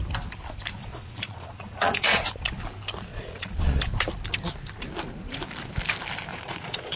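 Eating sounds: metal spoons clicking and scraping on a metal tray, with chewing and slurping, loudest about two seconds in. A plastic bag of peanuts rustles near the end.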